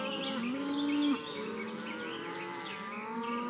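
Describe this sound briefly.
A herd of cattle mooing, many low calls overlapping one another without a break.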